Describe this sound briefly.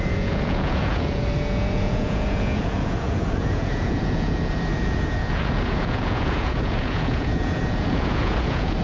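Motorcycle running at steady road speed, heard from the bike: wind rushing over the camera microphone with the engine's faint whine underneath, its pitch creeping slowly up and down with speed. A few brief swells of rushing noise come and go.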